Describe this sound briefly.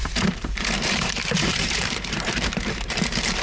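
Bagged ice being handled, cubes crunching and rattling in the plastic bag with irregular knocks and crackles, over a steady low hum.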